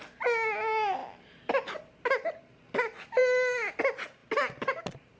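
Baby crying: two long, high wails about three seconds apart, with shorter fussy sounds between.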